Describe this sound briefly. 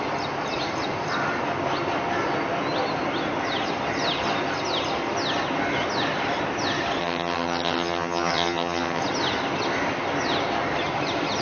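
Small birds chirping.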